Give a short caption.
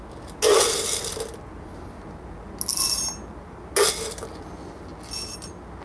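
Whole coffee beans rattling in short bursts as they are scooped from a stainless steel cup and poured into a dosing cup on a scale, weighed out for an espresso dose.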